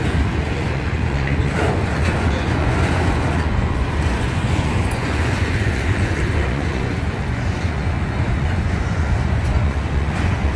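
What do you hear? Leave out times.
Intermodal freight train's container wagons rolling past steadily, a continuous low rumble of wheels on rail.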